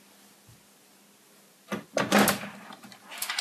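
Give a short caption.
Plastic clacks and knocks from handling the detergent drawer on a Bosch washing machine.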